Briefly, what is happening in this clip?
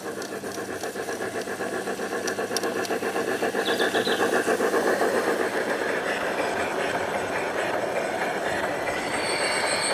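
G-scale model trains running on outdoor garden-railway track: wheels rolling and clicking over the rail joints, with the motors humming.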